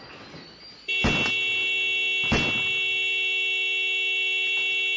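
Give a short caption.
Film soundtrack.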